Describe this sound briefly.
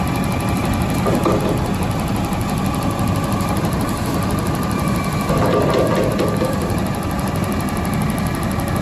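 Front-load garbage truck's diesel engine idling steadily.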